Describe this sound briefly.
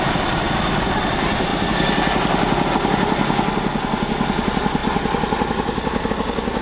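Boeing CH-47F Chinook tandem-rotor helicopter flying low overhead: its two rotors make a loud, steady, fast, even beat of blade thumps under a thin high whine.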